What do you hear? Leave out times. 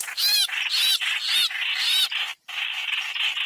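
Bulbul distress calls: a dense, continuous run of rapid, harsh chattering notes, broken by many sharp clicks.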